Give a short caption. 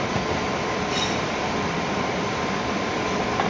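Steady rushing noise of commercial kitchen ventilation, with a faint steady hum and a few light clicks from work at the counter.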